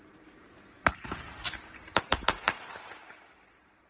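Elephant Brand seven-shot aerial firework bursting in the air: a sharp bang about a second in, then crackling and a quick run of four or five loud pops, fading out within a couple of seconds.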